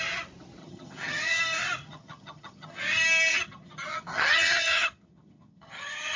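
A caught chicken squawking loudly: five harsh calls about a second and a half apart, each rising and then falling in pitch.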